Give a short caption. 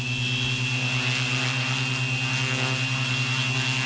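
Brushless motors and propellers of a Tarot 650-frame multirotor drone, heard from the camera on the airframe: a steady low hum with a high thin whine, pulsing evenly in loudness.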